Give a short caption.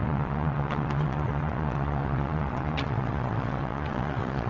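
Skateboard wheels rolling on concrete, with occasional sharp clacks of the board, over a steady background of city traffic.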